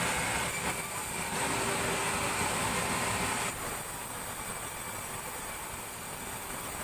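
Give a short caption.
Sawmill saw slicing boards off a mud-caked meranti log with a high, steady whine.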